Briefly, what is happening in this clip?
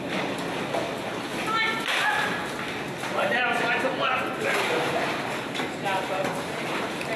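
Indistinct voices of several people calling out to one another over steady background noise.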